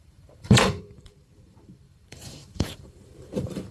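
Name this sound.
knock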